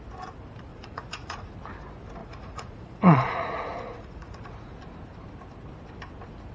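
A few light clicks from small parts being handled, then, about three seconds in, a man's sigh falling in pitch.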